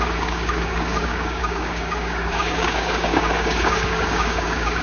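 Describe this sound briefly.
Water running in a shallow irrigation channel over a steady low machine hum.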